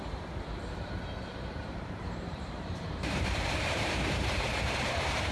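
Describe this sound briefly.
Steady low rumble with a hiss, like a vehicle running.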